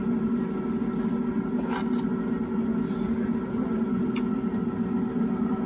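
Air fryer running with a steady hum, and a couple of short crunching clicks, about two seconds in and again past four seconds, from biting into crispy Hot Cheetos-coated fried chicken.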